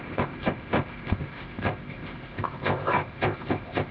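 Irregular sharp wet clicks, about three a second, from a puppy and its mother dog mouthing and licking at each other as they play.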